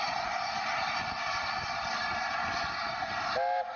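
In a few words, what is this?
steam whistle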